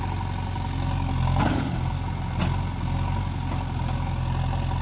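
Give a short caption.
JCB 3DX backhoe loader's diesel engine running steadily.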